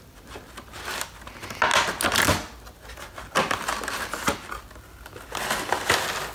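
Thin clear plastic packaging crinkling and rustling in irregular bursts as it is handled and pulled off a boxed trail camera. The loudest crackle comes about two seconds in, and there is a sharp click near the end.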